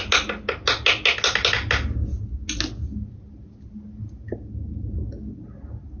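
Sharp clicks and taps of a pointed tool and a plastic eyeshadow palette as the pressed eyeshadow is picked out: about a dozen quick clicks over two seconds, one more a second later, then faint handling.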